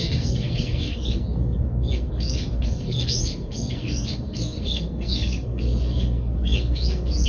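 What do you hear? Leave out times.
Small songbirds chirping and twittering throughout, many short high calls overlapping one another, over a low steady hum.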